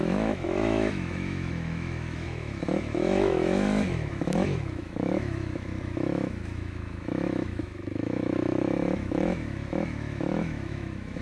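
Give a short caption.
Off-road dirt bike engine riding a single-track trail, its pitch rising and falling again and again as the rider works the throttle, with clatter from the bike over rough ground.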